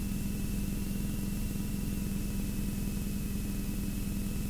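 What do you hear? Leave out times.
A car engine idling steadily, with a thin high whine over a low hum.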